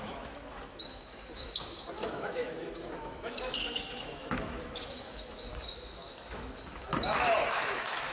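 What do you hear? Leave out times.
Live basketball play in a large, echoing sports hall: the ball bouncing on the wooden court, short high-pitched squeaks of sneakers, and players calling out to each other.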